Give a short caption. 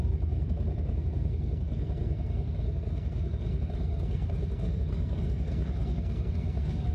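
1948 Ford F-1 street truck's V8, fed by three two-barrel carburettors, running steadily at low speed as the truck drives slowly away.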